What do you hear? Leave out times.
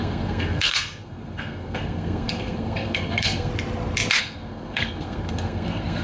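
Cooked Dungeness crab leg shells being cracked and snapped apart by hand: a string of sharp, irregular cracks.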